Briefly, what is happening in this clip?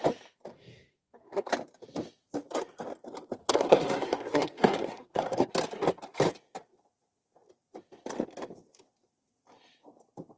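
Close-up handling noise of an angler baiting a hook: rustling, crinkling and clicks of bait wrapping and terminal tackle, coming in irregular spells with quiet gaps.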